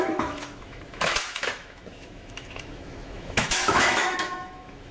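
Sharp clattering knocks and clinks, each with a short ringing tail: one about a second in, a cluster around three and a half to four seconds, and two more near five and a half seconds.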